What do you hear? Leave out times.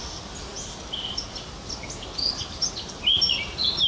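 Small songbird chirping and singing.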